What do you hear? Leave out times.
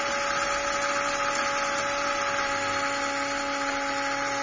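Hamilton Beach adjustable electric blade coffee grinder running a fine-grind cycle on coffee beans, a steady high-speed motor whine at a constant pitch. It starts right at the press of the button and grows slightly quieter as it runs.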